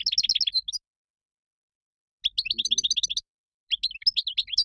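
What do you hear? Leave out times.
European goldfinch singing: phrases of rapid, high twittering and trills with silent gaps between them.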